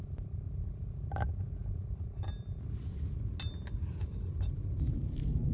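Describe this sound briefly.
A spoon knocking and scraping in a metal frying pan as its contents are stirred, with about half a dozen sharp clinks, two of them ringing briefly, over a low steady rumble.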